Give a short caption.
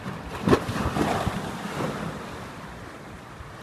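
Small waves washing onto a sandy shore, with wind buffeting the microphone.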